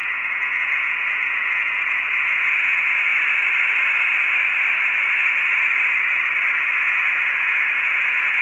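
Steady hiss of radio static on the Apollo 17 air-to-ground voice loop, with the channel open and nobody talking. It is thin and mid-pitched, with a faint steady tone beneath it.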